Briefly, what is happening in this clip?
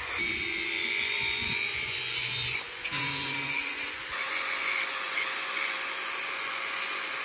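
Handheld angle grinder with an abrasive cut-off wheel cutting through a thin metal strap held in locking pliers.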